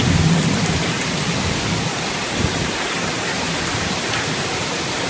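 Heavy thunderstorm rain pouring down steadily. A low rumble fades away over the first couple of seconds.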